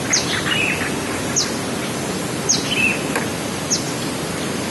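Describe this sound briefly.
Birds calling over a steady background hiss.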